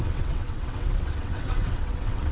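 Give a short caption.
Steady low rumble inside an MG SUV's cabin while it is driven along.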